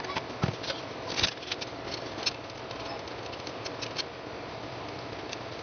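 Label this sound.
printer parts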